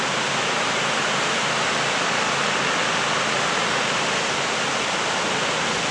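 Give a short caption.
Nunobiki Falls, a tall single-drop waterfall, falling steadily: an even hiss of water that does not change.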